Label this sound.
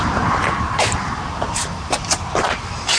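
clicks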